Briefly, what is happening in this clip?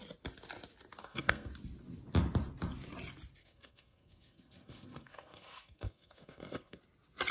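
A white paperboard jewelry box being folded and creased by hand: quiet rustling and scraping of the stiff card, with crisp clicks and snaps as the folds are pressed, coming in irregular spells with short pauses.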